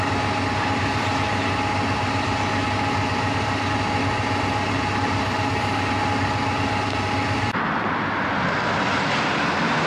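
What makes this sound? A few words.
traffic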